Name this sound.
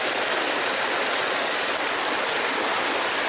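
stream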